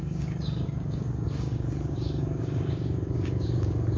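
A steady low engine drone that slowly grows louder, with a small bird chirping in short high notes every second or so.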